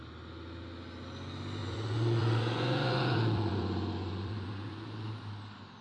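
A motor vehicle driving past: its engine swells to its loudest about halfway through, drops in pitch as it passes and then fades away, with a faint high whistle above it.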